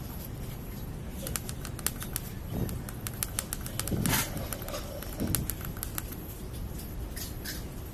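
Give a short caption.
Electric arc from a homemade transformer stick welder crackling and sputtering as the rod welds a steel strip.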